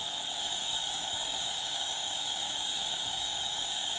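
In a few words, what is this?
drone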